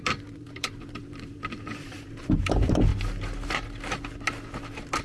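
Light, irregular clicks and handling noise from hands working wires and tools at the zone board, over a faint steady hum, with a louder low thump about two and a half seconds in.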